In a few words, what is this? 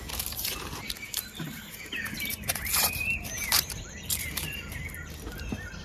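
knife chopping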